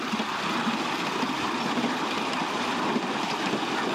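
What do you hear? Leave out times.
Miniature railway train running steadily along the track, heard from on board: a continuous rattle of the wheels and carriages on the rails, with small frequent clicks.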